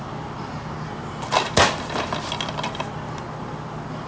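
Plastic DVD case handled in the hand: a small click about one and a half seconds in, then a sharp, much louder snap just before two seconds, followed by a few light plastic rattles.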